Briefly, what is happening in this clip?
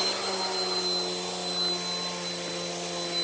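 Bissell PowerForce Helix upright vacuum running while it is pushed over carpet: a steady motor hum with a high whine on top.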